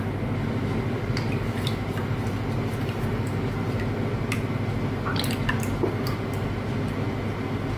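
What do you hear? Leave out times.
Cooking cream pouring from a carton in a thin stream into a stainless steel pot of melted butter, with scattered small drips and ticks over a low steady hum.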